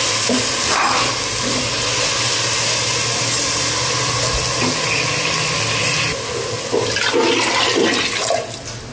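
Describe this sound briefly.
Rice sizzling in hot ghee in an aluminium pressure cooker, a steady hiss with a few scrapes of the spoon.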